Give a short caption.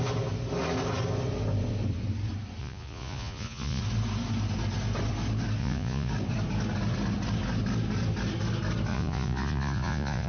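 A 2000 GMC Sierra's 5.3-litre V8, fitted with an aftermarket camshaft and exhaust, is idling with a steady, pulsing exhaust note. The truck has a misfiring and near-stalling problem, with a P0336 crankshaft position sensor performance code.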